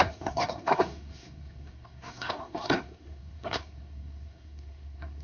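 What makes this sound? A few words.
handling noise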